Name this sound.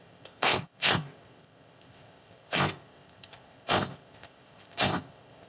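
slime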